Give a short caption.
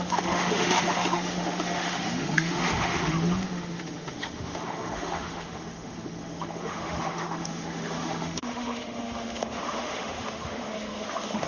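Double-bladed kayak paddles dipping and splashing, with water washing along the hull of an inflatable kayak under way.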